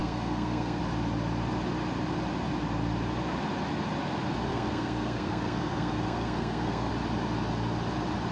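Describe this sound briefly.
Diesel engines of a JCB backhoe loader and a dump truck running steadily, a constant mechanical drone.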